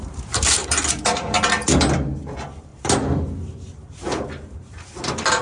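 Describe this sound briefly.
Ratchet tie-down strap being released and unhooked from a steel trailer: a run of irregular sharp metallic clicks and clanks from the ratchet buckle and strap hook.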